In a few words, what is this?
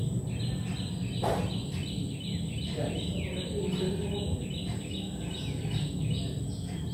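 bird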